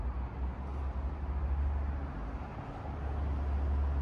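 Steady low rumble of a vehicle in motion, with an even background hiss.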